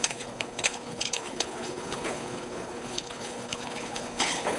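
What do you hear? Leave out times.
Power drill-driver whirring in three short runs as it turns the screws on a gas valve's pressure-regulator cover.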